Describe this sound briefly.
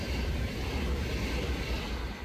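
Class 390 Pendolino electric train running through the station at speed without stopping.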